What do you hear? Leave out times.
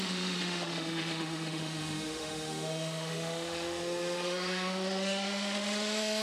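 Fiat 600-bodied TC 850 race car lapping at speed, its small four-cylinder engine holding a high note that climbs steadily through the revs.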